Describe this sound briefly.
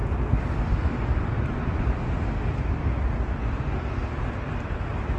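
Outdoor city street ambience: a steady low rumble of traffic.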